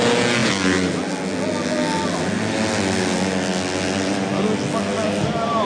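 Four-stroke 125cc underbone racing motorcycles at full throttle going past, their engine notes wavering and gliding in pitch.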